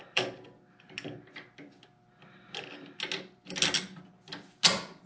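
Irregular metal clinks and taps of hand tools and bolts against steel as a part is fitted back onto a garden tractor's clutch and drive assembly, with a cluster of quick clicks a little past halfway and one sharp knock near the end.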